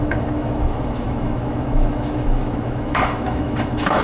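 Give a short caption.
Sharp clicks and knocks of kitchen utensils being handled.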